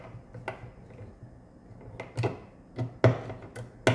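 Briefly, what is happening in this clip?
Small bolts being driven with a hex screwdriver to fasten linear-rail carriage blocks to a 3D-printed plate: a scatter of light clicks and ticks of metal driver, bolts and plastic, coming in clusters.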